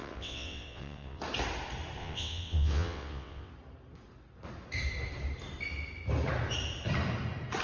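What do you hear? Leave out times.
Squash rally.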